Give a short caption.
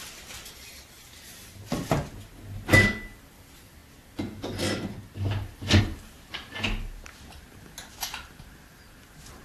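Assembling a sit-up exercise bench: scattered knocks and clicks of frame parts and tools being handled and fitted.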